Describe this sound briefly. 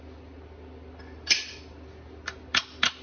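Brass hammer tapping a punch to drive out the pad retaining pins of a Toyota Tacoma front brake caliper. A few scattered metallic taps come first.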